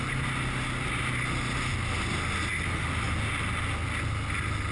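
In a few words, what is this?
ATV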